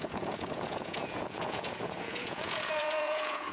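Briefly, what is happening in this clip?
Garden-scale model diesel train running along its track, a rumble with rail clicks that grows louder as it comes past.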